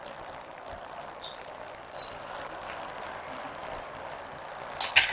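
Steady hiss of the arena and videotape with a couple of faint, short shoe squeaks, then a sharp crack of a squash ball being struck about four and a half seconds in, followed quickly by a second knock.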